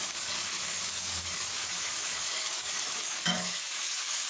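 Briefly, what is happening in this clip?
Onions, garlic and tomatoes frying in a stainless-steel pan on a gas burner, a steady sizzle, with a few sharp knocks from stirring against the pan.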